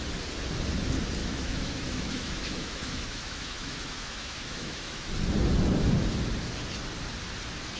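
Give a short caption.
Heavy rain falling steadily with several low rolls of thunder.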